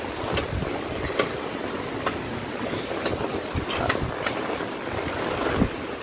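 Strong typhoon wind and rain: a steady rushing noise, with a few sharp taps scattered through.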